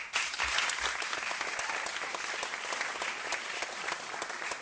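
Audience applauding: many hands clapping together in a dense clatter that starts suddenly and keeps an even level.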